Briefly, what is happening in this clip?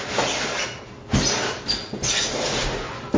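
Unpacking noise: cardboard box and packing rustling and scraping, with a series of sharp knocks and thumps as a stainless steel brewing kettle is lifted out of its box and stood on a table.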